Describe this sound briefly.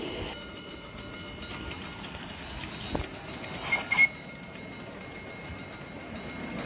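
Large-scale model train running.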